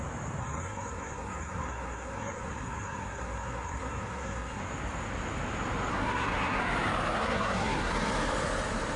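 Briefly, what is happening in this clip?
A vehicle passes on the road.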